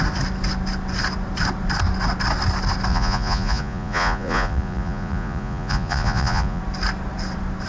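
Irregular plastic clicks, taps and rubbing from hands working over a laptop's opened keyboard bay, with one sharp click about one and a half seconds in, over a steady low hum.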